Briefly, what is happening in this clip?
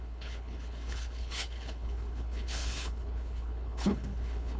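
Unpacking sounds from a styrofoam shipping box: plastic wrapping rustling and foam packing pieces rubbing and being lifted out.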